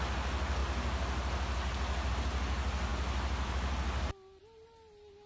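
Steady heavy rain hiss that cuts off suddenly about three and a half seconds in, leaving a faint wavering tone held for about two seconds.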